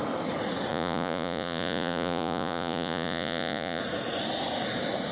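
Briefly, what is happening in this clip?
Hose-fed gas blowtorch burning with a loud, steady roaring hiss as its flame singes the skin of a plucked chicken.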